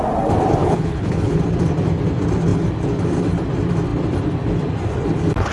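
Blizzard wind buffeting the microphone: a steady, low rushing noise. Near the end it gives way to a brighter hiss of windblown storm.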